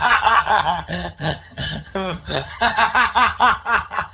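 A man laughing hard in quick, repeated bursts of about five a second, easing off in the middle and picking up again near the end.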